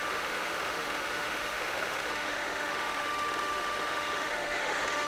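Handheld hair dryer with a diffuser attachment running steadily, blowing into curly hair: an even rush of air with a steady high whine.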